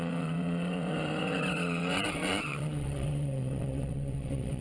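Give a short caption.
Drag car engine running loudly at a rumbling idle, with the revs wandering up and down.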